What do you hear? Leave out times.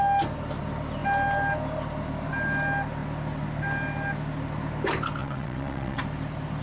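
Power tailgate of a BMW X3 closing.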